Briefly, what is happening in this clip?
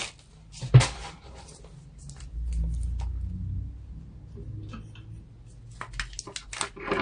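Crinkling of a thin plastic bag being squeezed and shaken as small beads spill from it into a glass dish.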